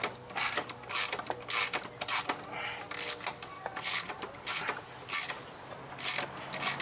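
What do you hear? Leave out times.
Hand socket ratchet clicking in short runs of a few clicks at a time as engine mounting bolts are turned down by hand.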